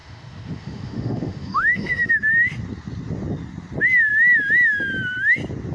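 A person whistling two short phrases: first a quick upward slide into a wavering note, then about a second later a longer warbling note that sags and slides up again at the end. Wind rumbles on the microphone underneath.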